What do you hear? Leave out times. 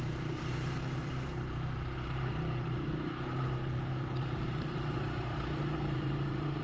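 ATV engine running while riding, its pitch rising and falling continually as the throttle opens and eases.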